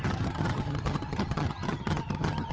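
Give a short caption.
Fireworks display in full barrage: many aerial shells bursting at once in a dense, unbroken run of bangs and crackles, with no pause.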